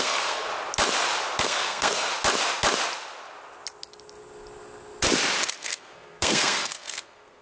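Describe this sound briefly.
Gunshots fired at a laptop, nearly twenty sharp reports in an irregular string, each with an echoing tail.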